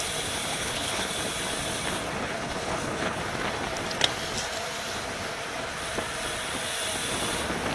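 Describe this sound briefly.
Wind rushing over an action camera's microphone on a racing bicycle at speed, with road and tyre noise underneath and a faint steady hum.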